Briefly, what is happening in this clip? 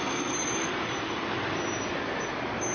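Bombardier M5000 light-rail trams running through a tram stop: a steady rolling and running noise that swells as a tram draws close.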